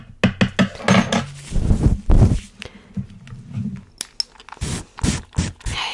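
Close-up ASMR handling sounds right at a fluffy-covered microphone: irregular taps, clicks and soft thumps from hands and small objects, loudest about one and a half seconds in. Near the end comes a short hiss, in keeping with a spray bottle spritzing toward the mic.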